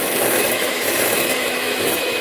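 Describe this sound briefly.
Moulinex electric hand mixer whisking heavy cream in a glass bowl, whipping it until it thickens.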